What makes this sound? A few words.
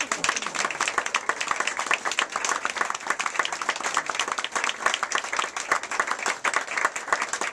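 applause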